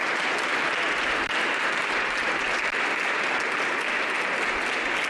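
A group of people clapping: steady, even applause that greets an arriving guest.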